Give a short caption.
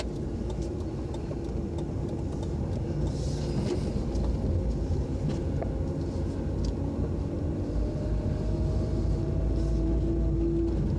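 Car being driven, heard from inside the cabin: a steady low engine and road rumble that grows gradually louder.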